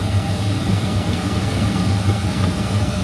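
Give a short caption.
Steady, unchanging hum of a kitchen appliance motor running beside a cooking pan, with a low drone and a few steady tones over it.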